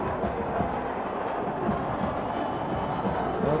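Stadium crowd noise: a steady, even din of many voices in the stands.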